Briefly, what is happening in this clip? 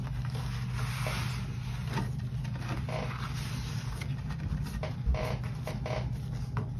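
A cloth rubbing and wiping over black card stock to take off excess glue, with light rustling as the card is handled and pressed flat by hand.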